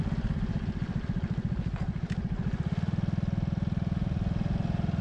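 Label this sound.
vehicle engine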